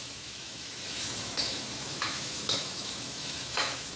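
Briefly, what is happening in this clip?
Vegetables sizzling as they stir-fry in a stainless-steel wok, with a steady hiss of frying. A spatula stirs them throughout, knocking and scraping against the wok in frequent irregular sharp clicks that are the loudest sounds.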